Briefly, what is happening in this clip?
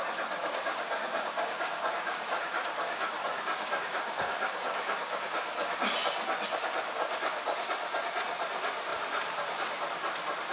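Gauge 1 model steam train running over its track: a steady rolling noise with rhythmic clicking of wheels over rail joints and a steam-like hiss.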